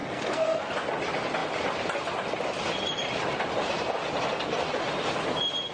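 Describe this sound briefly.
A train of empty narrow-gauge steel cane wagons rolling past on the track, wheels and frames rattling and clattering.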